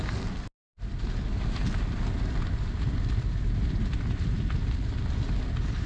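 Wind buffeting an action camera's microphone while riding a bike along a gravel path, a steady low rumble with faint crunches from the tyres. The sound cuts out completely for a moment about half a second in, then carries on.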